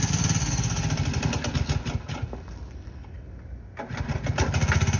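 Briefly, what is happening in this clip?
Subaru Robin SP170 single-cylinder four-stroke engine running on the freshly repaired scooter, with its speed rising and easing several times.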